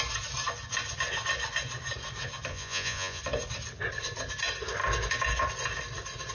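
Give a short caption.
A brush scrubbing wet decarbonizer around the inside of an exhaust tip: faint, irregular rubbing and scratching strokes as the product is worked into the carbon deposits.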